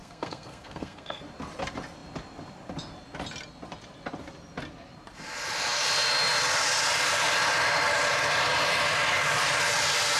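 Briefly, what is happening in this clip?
Passenger coaches rolling past, their wheels clicking unevenly over the rail joints.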